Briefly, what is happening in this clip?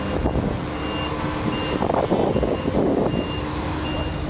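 Harvest machinery engines running.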